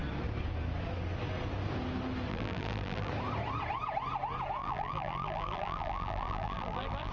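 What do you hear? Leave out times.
Busy street noise with people talking and vehicle engines running.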